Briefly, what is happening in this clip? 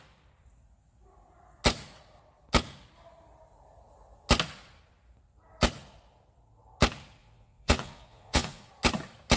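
SMG .22 PCP air rifle firing single shots.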